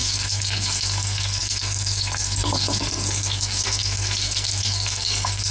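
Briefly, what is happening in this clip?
Batter-coated mushrooms sizzling steadily in hot oil in a nonstick wok over a low flame, with the taps and scrapes of a wooden spatula stirring them now and then.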